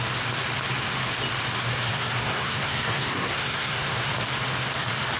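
Conger eel pieces in sambal paste frying in a hot wok, sizzling steadily, with a few faint clicks.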